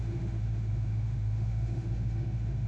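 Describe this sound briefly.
Fox-body Ford Mustang engine idling steadily through a straight-piped exhaust shortly after a cold start, a loud, even low note.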